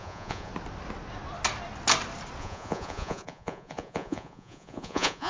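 Sparse knocks and clicks of footsteps and a door being opened, over a steady hiss that drops out about three and a half seconds in. A short vocal sound comes near the end.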